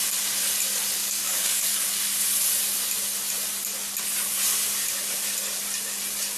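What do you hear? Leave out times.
Wire whisk stirring a simmering flour-and-stock gravy in a metal skillet: a steady sizzle with the whisk scraping and clicking against the pan.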